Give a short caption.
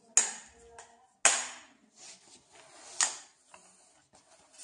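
Compact aluminium travel tripod being handled and its legs set up.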